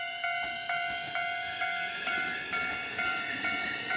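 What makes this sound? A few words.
electric train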